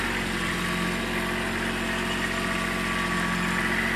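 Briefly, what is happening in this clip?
Kubota compact tractor's diesel engine running steadily while pulling a row cultivator through soil.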